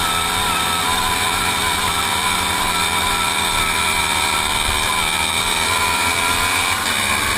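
Small two-stroke moped engine running steadily at riding speed, heard on board over a rough dirt track, with wind noise mixed in.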